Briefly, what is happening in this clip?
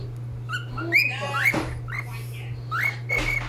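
Young cockatiel in the early stages of learning to whistle: short whistled notes, many gliding upward.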